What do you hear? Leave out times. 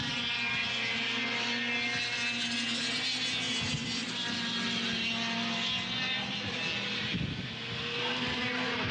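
Several air-cooled two-stroke racing kart engines running on the track, their pitch rising and falling as they accelerate and lift off through the corners, with more than one engine heard at a time.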